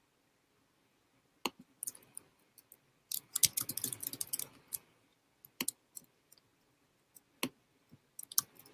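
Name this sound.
computer mouse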